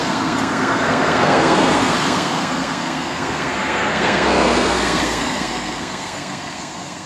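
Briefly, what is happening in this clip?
Three road vehicles driving past close by one after another on a paved road.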